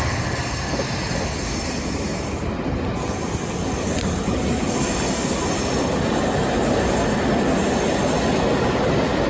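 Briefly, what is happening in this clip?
Loco-hauled passenger coaches rolling past at speed beneath a bridge.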